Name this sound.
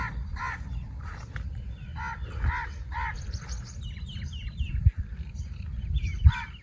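crow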